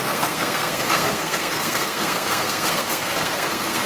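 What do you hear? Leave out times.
Heavy rain falling steadily, a constant even downpour noise with no distinct thunder claps.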